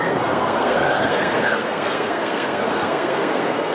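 Steady rushing wind noise from airflow over the camera microphone of a hang glider in flight, with faint thin high tones near the start and about one and a half seconds in.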